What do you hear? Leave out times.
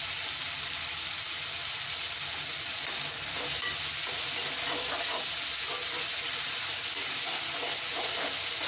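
Brinjal masala with tamarind juice sizzling in a kadai with a steady hiss.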